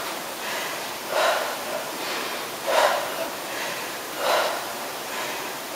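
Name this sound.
breathing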